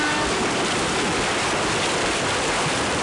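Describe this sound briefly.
Loud, continuous splashing and churning of water from a crowd of swimmers thrashing away together in a triathlon mass swim start.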